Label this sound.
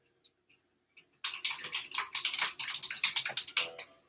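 keyboard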